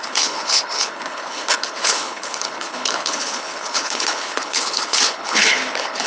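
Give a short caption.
A package being opened by hand.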